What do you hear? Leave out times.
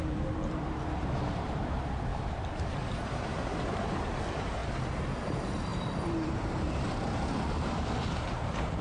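City street traffic at night: a steady rumble of car engines and tyres.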